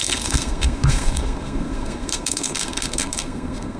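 Scissors cutting open a shiny trading-card pack, with crinkling of the wrapper, a dull knock about a second in, then scattered light crinkles and clicks as the pack is handled.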